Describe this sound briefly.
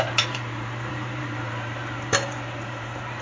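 A utensil scraping and clinking against a stainless steel mixing bowl as the last of the egg and sausage mixture is scraped out.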